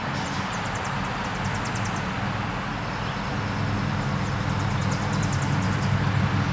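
Bald eagle calling: two runs of rapid, high-pitched chittering notes, each a second or two long. Under them is a steady low rumble of traffic that grows louder near the end.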